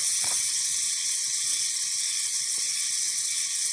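Steady high-pitched background hiss, with a couple of faint rustles as the taslan nylon poncho fabric is handled close to the microphone.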